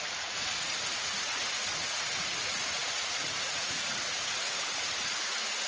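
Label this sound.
running water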